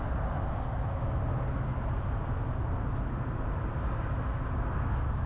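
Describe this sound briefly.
Moving double-decker bus: a steady, loud low rumble of engine and road noise.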